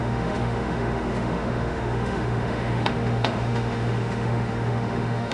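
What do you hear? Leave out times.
Steady low hum, with a few faint light clicks as pliers and a plastic EC5 connector housing are handled.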